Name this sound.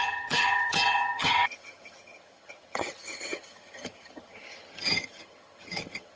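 hammer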